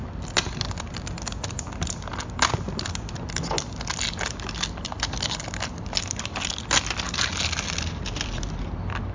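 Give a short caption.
Fingers handling and prying at a small cardboard model-car box to open it.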